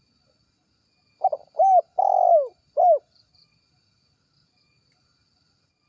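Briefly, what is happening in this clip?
Spotted dove cooing.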